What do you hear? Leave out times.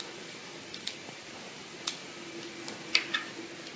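Small, irregular clicks of 3D-printed plastic snap tiles being pressed and snapped together by hand.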